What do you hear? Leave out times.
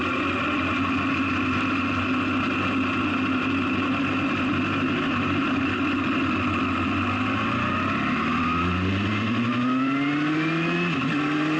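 Sport motorcycle's engine idling.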